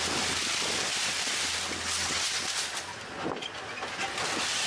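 Open safari vehicle driving along a sandy track: wind buffeting the microphone over a low engine hum that fades about three seconds in, with occasional short knocks and rattles from the moving vehicle.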